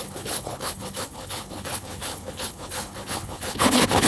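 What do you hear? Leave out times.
Raw potato and onion being grated on a metal box grater over a steel bowl: rapid, rhythmic rasping strokes.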